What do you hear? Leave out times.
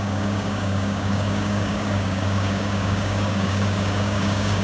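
Fendt 930 Vario tractor's engine running under steady load while pulling a Krone Big Pack 1290 HDP XC large square baler as it picks up straw. The steady hum of engine and baler grows gradually louder as the rig approaches.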